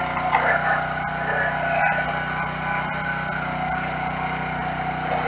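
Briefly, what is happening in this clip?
A Forest King Pro 30-ton log splitter's small gas engine running steadily while the hydraulic ram pushes logs through the wedge.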